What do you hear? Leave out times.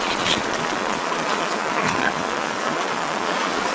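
Clear mountain stream flowing steadily, a continuous even rush of water.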